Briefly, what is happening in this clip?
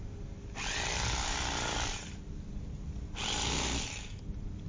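Electric fillet knife running with a steady motor hum, its reciprocating blades cutting along an alligator gar's scaly hide.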